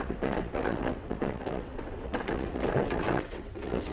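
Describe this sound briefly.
Shoes and hands thumping and scraping against a wooden plank obstacle wall as a climber runs at it and scrambles up and over.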